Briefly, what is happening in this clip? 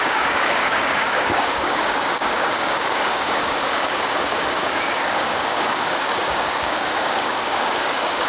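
Shallow rocky stream running steadily over stones.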